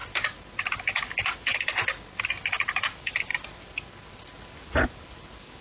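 Typing on a computer keyboard: a quick run of key clicks for about four seconds, then a single louder knock about five seconds in.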